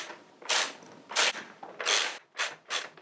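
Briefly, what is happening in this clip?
Ratchet wrench swung back and forth on a motorcycle's rear axle adjuster bolt, each return stroke giving a short rasp of pawl clicks. Four slower strokes come first.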